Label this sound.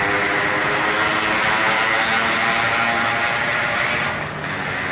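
diesel locomotive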